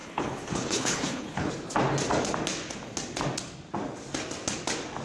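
Boxing gloves striking focus mitts during pad work: a quick, irregular string of sharp smacks, about three to four a second.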